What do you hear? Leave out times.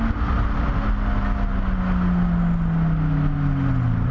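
BMW E30 race car's engine heard from inside the cabin under a long pull.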